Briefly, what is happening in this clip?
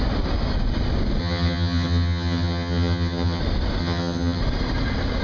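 Double-stack intermodal freight cars rolling past at speed, with a steady rushing noise from steel wheels on rail and no let-up.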